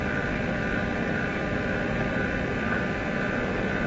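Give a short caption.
Low steady hiss and hum of a lecture-hall microphone feed.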